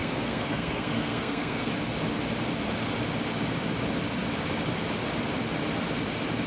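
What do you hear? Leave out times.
Thermwood five-axis CNC router at work, its spindle machining a wooden dome pattern: a steady, loud wash of machine and cutting noise that holds even throughout.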